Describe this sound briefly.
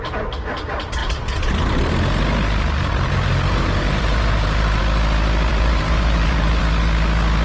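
Cessna 140A's four-cylinder Continental engine being started.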